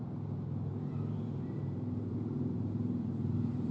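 A motor vehicle engine running, a steady low hum that grows steadily louder as it draws closer.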